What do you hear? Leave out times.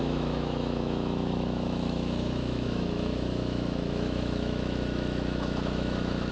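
Radio-controlled lawn mower's small engine running steadily as the mower drives away and comes back.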